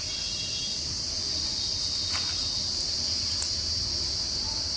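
Steady, high-pitched chirring of a cricket chorus over a low steady rumble, with two faint clicks about two and a half and three and a half seconds in.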